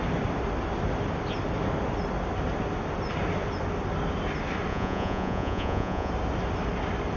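Steady outdoor harbour rumble and hiss with a faint steady hum, and faint short high bird chirps now and then.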